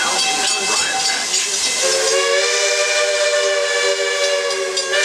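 Steam locomotive's chime whistle blowing one long, steady blast of several tones together, starting about two seconds in and cutting off near the end, sounded for the road crossing. Underneath is the regular chuff and hiss of the engine's steam exhaust.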